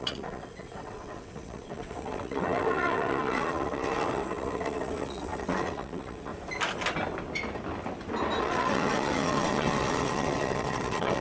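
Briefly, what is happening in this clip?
Empty flat wagons rolling slowly over a level crossing, their wheels clicking over the rail joints.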